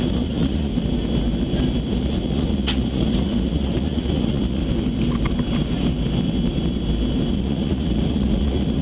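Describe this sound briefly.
Steady in-flight cabin noise of a Boeing 737-200 Advanced: a loud, even rumble of its Pratt & Whitney JT8D engines and the airflow, with a steady high whine over it.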